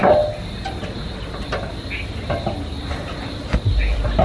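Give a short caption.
Aluminium ladder knocking and clanking in scattered sharp strokes as a man climbs it against a tree trunk. A steady high drone of crickets runs under it, with a few short chirps.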